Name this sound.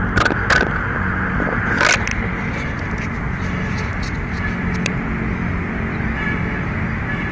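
RC car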